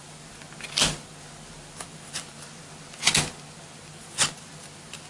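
Trading cards being handled: a few light clicks and taps of the cards' edges, the sharpest about half a second in and a double one in the middle, over a faint steady low hum.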